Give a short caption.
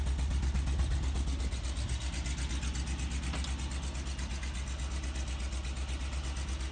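Mercedes car engine idling steadily through a newly fitted exhaust, with an even low exhaust pulse; the exhaust is still leaking at a joint.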